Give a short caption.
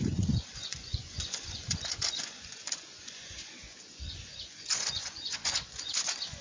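Light handling clicks and taps of a copper head gasket being set over the cylinder studs, with irregular low rumbling buffets on the microphone.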